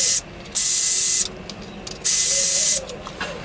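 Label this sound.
cordless drill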